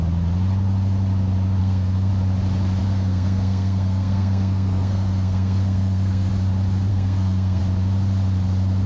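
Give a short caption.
Mastercraft Prostar 190 ski boat's inboard engine running as the boat pulls away and gets up to speed, with wind and water rushing past. After some irregular rushing and a few knocks.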